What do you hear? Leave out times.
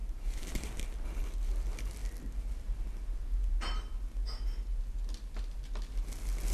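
Oil-painting materials being handled off the canvas: irregular soft rustling and scraping.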